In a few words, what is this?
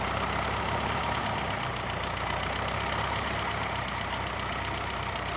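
tractor engine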